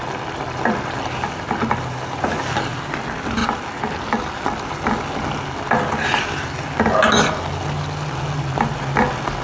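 A metal spoon stirring a thick drumstick and lentil curry in a pan, knocking and scraping against the pan at irregular intervals, with the loudest strokes about seven seconds in, over a faint steady hum.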